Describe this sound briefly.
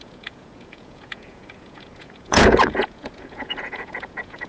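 A 70 cm wooden double-band arbalete speargun fired underwater.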